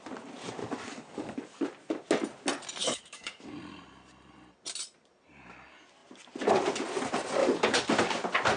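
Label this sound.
clatter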